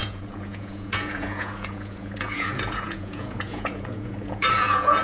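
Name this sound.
spatula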